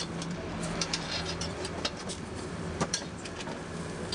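Metal spatula clinking and scraping on a flat steel griddle as thick slices of toast are flipped: a scatter of sharp clinks over a steady low hum.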